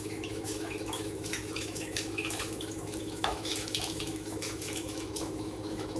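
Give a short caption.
Water dripping and splashing, with many small irregular clicks and taps over a steady low hum.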